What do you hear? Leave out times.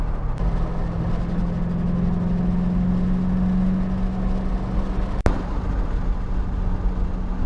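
Car driving at highway speed: a steady low engine drone under road and wind noise.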